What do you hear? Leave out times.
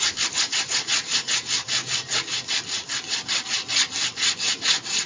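Sandpaper rubbed by hand along a forest red gum didgeridoo in quick, even back-and-forth strokes.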